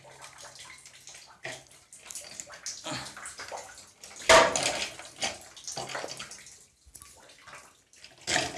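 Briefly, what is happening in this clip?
Irregular handling noises as hands fit wires around the metal heating-element flange of an electric water heater.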